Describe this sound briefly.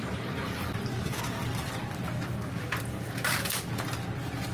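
Fried chicken and a clear plastic bento box being handled on a stainless-steel counter.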